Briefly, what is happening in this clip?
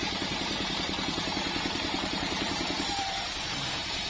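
Engine-driven band sawmill running steadily, its blade cutting lengthwise through a hard acacia log.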